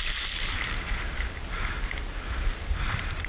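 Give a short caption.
Rider sliding and turning through deep powder snow, a swishing hiss that swells and fades, with low wind rumble on the body-mounted action camera's microphone. A few sharp clicks and scrapes stand out.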